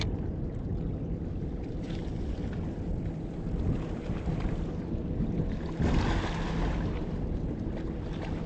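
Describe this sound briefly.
Wind buffeting the microphone: a loud, deep rumble that swells and eases in gusts.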